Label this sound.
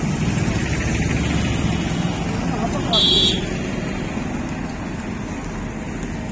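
traffic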